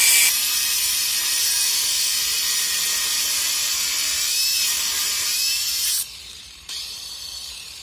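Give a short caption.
Ryobi cordless angle grinder cutting through steel rebar, a loud steady high grinding hiss.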